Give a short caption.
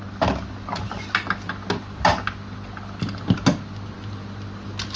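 Irregular light mechanical clicks and clacks from a 1971 Electrohome Apollo 862 turntable's record-changer mechanism.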